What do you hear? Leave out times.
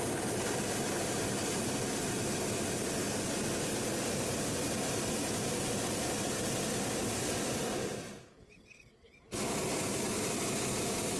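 Hot air balloon's propane burner firing in two long blasts.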